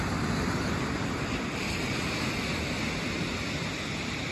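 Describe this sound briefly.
Small waves breaking and washing up a sandy beach.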